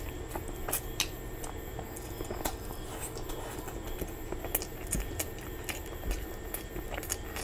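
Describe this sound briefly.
Close-miked chewing of curry and rice, with many short wet mouth clicks and smacks, alongside fingers squishing and mixing rice on a plate.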